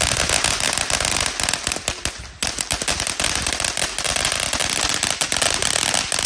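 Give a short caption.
Firecrackers going off in a rapid, dense string of sharp bangs.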